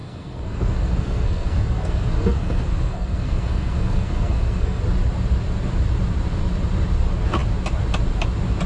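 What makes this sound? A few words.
vehicle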